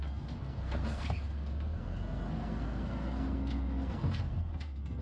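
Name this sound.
garbage truck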